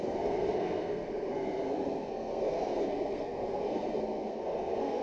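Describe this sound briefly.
Steam-hauled passenger train passing at speed.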